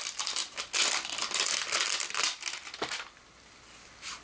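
Packaging of a hair-product sample pack crinkling and crackling as it is handled and torn open by hand, in dense rustles that stop about three seconds in.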